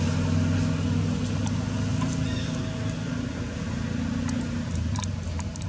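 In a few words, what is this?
engine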